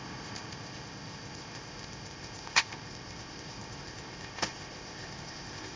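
Steady hiss of rain falling during a storm, with scattered small drop ticks. One loud sharp click comes a little under three seconds in and a fainter one about two seconds later.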